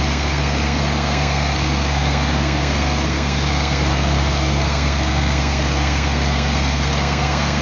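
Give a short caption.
Large sawmill band saw running with a steady, loud machine noise.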